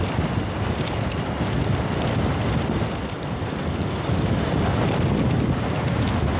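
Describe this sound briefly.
Wind buffeting the microphone on a moving motorcycle: a loud, uneven low rush that swells and drops in gusts.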